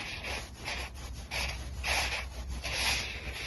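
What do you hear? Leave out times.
Hand-tightening a small bolt on a Quad Lock handlebar mount clamp with an Allen key.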